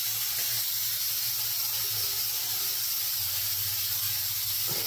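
Aerosol can of hair sheen spray hissing in one long continuous spray.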